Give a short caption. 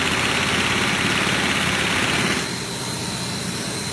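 PVC fibre-reinforced garden hose extrusion line running.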